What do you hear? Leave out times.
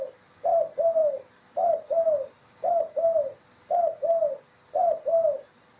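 Spotted dove cooing.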